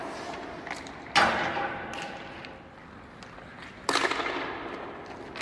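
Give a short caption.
Hockey pucks cracking off sticks and the boards in an empty ice arena.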